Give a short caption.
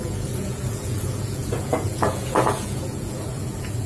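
Batter-coated mushroom pieces deep-frying in hot oil in a kadai, a steady sizzle.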